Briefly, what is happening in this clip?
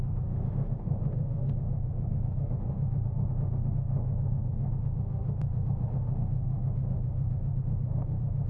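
Outboard motor of a small boat running steadily at low speed, a continuous low engine hum with no change in pace.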